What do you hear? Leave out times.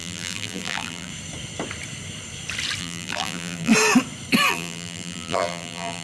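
A man coughing hard from an itchy throat.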